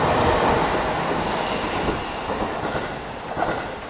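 Seibu 20000 series electric train pulling away from the station, its running noise fading as it goes. A couple of sharp wheel clacks over the rail joints come about two seconds in and again about three and a half seconds in.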